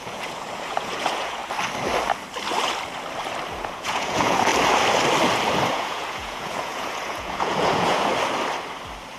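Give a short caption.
Small waves breaking and washing up a sandy beach.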